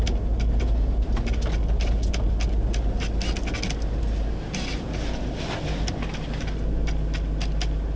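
2002 Chevy Avalanche's 5.3L Vortec V8 running still cold after sitting two weeks in freezing weather, heard as a steady low rumble inside the cab while the truck creeps along, with scattered sharp clicks and crackles throughout.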